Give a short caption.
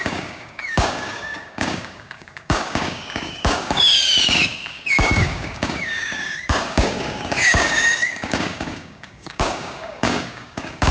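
Consumer fireworks going off: a rapid, irregular string of sharp bangs and pops, mixed with many high whistles that fall in pitch.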